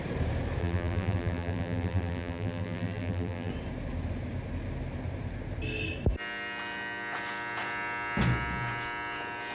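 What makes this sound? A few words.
vehicle horn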